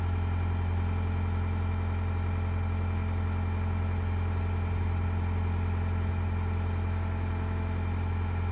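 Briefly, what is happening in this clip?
Diesel engine running steadily while the pressure digger's hydraulics are worked.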